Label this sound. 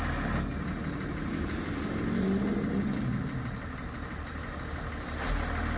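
truck engine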